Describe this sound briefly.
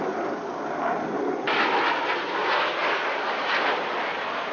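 Jet fighter flying overhead.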